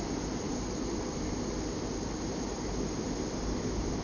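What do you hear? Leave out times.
Combine harvester running under load while its unloading auger pours grain into a tarp-covered trailer: a steady, unbroken engine and grain-flow noise.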